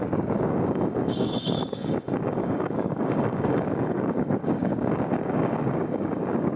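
Wind rushing over the microphone of a moving motorbike, with the bike running along the road, a steady loud noise. A brief faint high tone sounds about a second in.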